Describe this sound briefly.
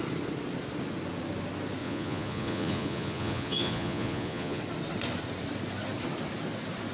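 Street traffic: motor scooters passing close and other vehicles running, a steady engine and road noise. Four short sharp sounds cut through it, two of them brief high beeps.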